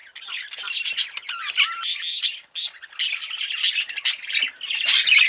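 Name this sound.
budgerigar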